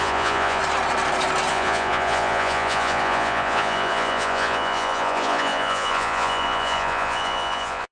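Tractor and CLAAS Rollant 46 round baler running steadily while picking up freshly cut grass, with a mechanical rattle of the pickup and drive. About four seconds in, the baler's control box starts a series of short, high beeps, about one a second, as its red lamp lights.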